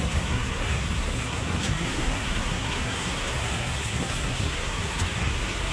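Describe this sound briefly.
Steady rain falling, with a low rumble underneath and a few faint drop clicks.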